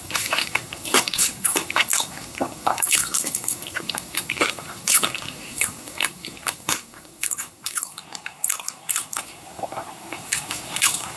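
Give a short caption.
Close-miked chewing of moist chocolate layer cake with cream-cheese frosting: a steady run of wet smacks and sharp mouth clicks at an irregular pace.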